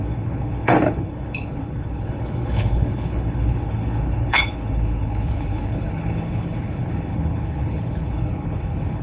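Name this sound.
bottle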